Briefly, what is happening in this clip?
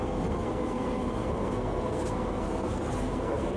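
Singapore MRT train heard from inside the carriage while running: a steady rumble of wheels on rail with a couple of steady humming tones held throughout.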